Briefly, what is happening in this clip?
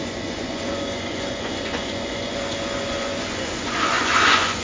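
Electric potter's wheel motor running steadily with a whine, as wet clay is centered on the spinning wheel under the hands.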